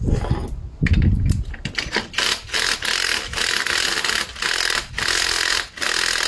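Cordless impact wrench hammering in about five short bursts on the top nut of a front shock absorber strut assembly, starting about one and a half seconds in.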